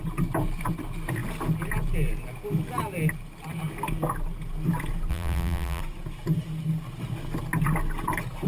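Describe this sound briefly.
Water sloshing against a canoe's hull in a shallow, stony river, with frequent short knocks and bumps carried through the hull as the canoe is moved along.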